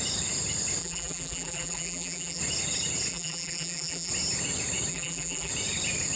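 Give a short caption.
A chorus of insects in the vegetation.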